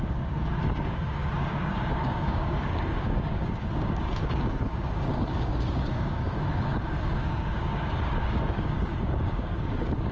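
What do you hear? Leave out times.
Wind rushing over a GoPro's microphone on a road bike at racing speed: a loud, steady, low rush with no let-up.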